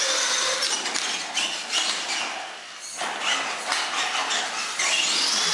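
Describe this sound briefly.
Electric motors of a Clodbuster RC monster truck whining as it spins donuts, the whine rising and falling with the throttle, over the scrub of its tires on a concrete floor.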